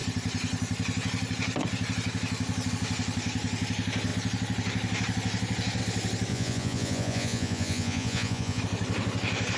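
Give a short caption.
Gas pressure washer's small engine running steadily under load.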